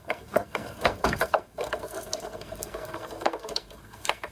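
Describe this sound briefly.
Clicks and metal scrapes of a hose clamp being worked loose on a transmission cooler line.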